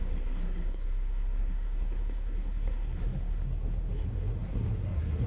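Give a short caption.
MAN 18.350 bus's diesel engine running heard from inside the cabin, its note rising and falling several times as it pulls along in traffic.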